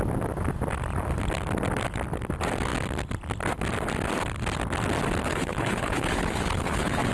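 Wind buffeting the microphone of a camera on a moving vehicle, gusting unevenly over a steady low running and road noise.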